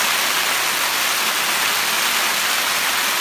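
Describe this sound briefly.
Steady rain falling.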